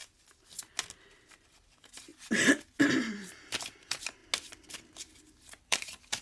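A deck of oracle cards being shuffled by hand: a run of quick papery card clicks and slaps. A short wordless vocal sound comes about two and a half seconds in.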